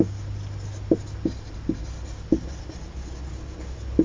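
Marker pen writing on a whiteboard: several short, soft strokes, unevenly spaced and fading out after about three seconds, over a steady low hum.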